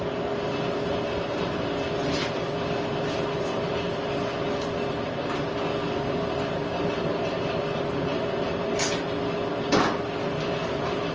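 Steady machine hum with several fixed tones in a workshop, with a few brief scuffs and a knock from a rag being rubbed over the lathe's metal, twice close together near the end.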